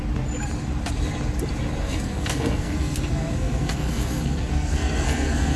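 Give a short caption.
A person chewing a bite of burger.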